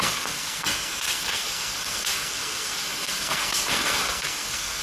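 Several sharp chops of a blade into wood and brush at irregular intervals, with a longer rustle of vegetation about four seconds in.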